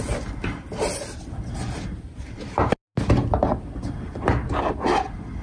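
A fabric ribbon being pulled loose from a small cardboard box, then the box's lid being handled and lifted off: faint rubbing and rustling with a few light taps. A short sharp click comes about two and a half seconds in, followed by a brief gap of dead silence.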